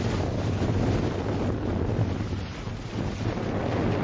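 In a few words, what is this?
wind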